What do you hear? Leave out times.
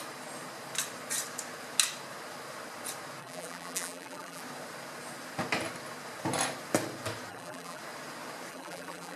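Metal parts of a Hatsan spring-piston air rifle knocking and clinking against each other and the tabletop as the gun is handled and fitted back together.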